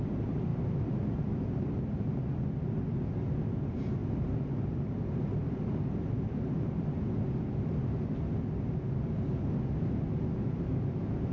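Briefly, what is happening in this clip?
Steady cabin roar of a Boeing 787-9 flying at altitude, heard from a window seat beside the engine: a deep, even rush of air and engine noise.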